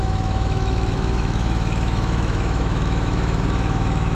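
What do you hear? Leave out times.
Small gas engine of a Timberwolf Alpha 6 hydraulic log splitter running steadily.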